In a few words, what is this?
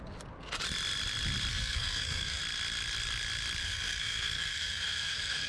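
power tool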